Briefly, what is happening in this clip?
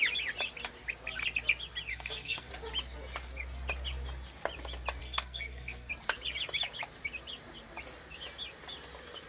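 A group of young chicks peeping continuously, many short high calls overlapping, with scattered sharp clicks.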